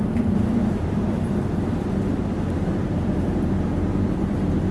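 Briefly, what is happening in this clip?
Hino Blue Ribbon city bus engine running under way, heard from inside the passenger cabin, with road noise. The engine note rises.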